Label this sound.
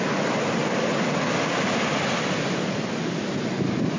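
ocean waves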